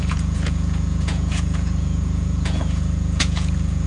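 A steady low droning hum with a fast, even pulse, with scattered light taps and clicks over it.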